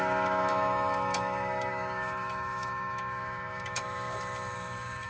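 Tubular chime rods of a Howard Miller Lewis triple-chime wall clock ringing on and slowly fading after hammer strikes, over the faint steady ticking of the clock movement. A sharp click sounds about four seconds in, and a new chime note is struck right at the end.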